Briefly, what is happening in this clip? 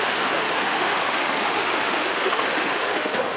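Shallow stream running over rocks.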